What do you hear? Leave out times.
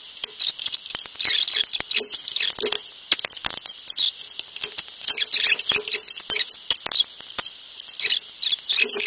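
Hand tools squeaking and clicking against the plastic housing of a motorcycle turn signal in quick, irregular bursts, as a stubborn part inside is worked loose.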